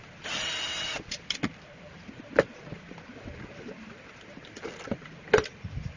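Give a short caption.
Cordless drill-driver spinning out the CVT cover bolts of a Honda Scoopy in about a dozen short whining bursts.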